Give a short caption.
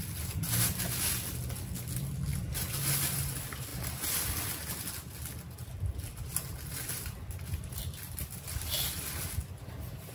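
A baby macaque picking food off a plate and eating it: faint, irregular rustling noises over a low steady hum.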